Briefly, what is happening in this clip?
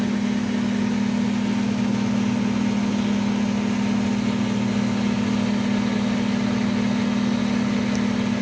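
Multiple Choice microwave oven running: a steady low hum with an even rushing noise over it.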